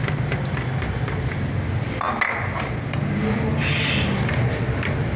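Screwdriver working the screws on the plastic underside of an HP laptop: scattered small clicks and scrapes, with one sharper, louder click about two and a half seconds in. A steady low hum runs underneath.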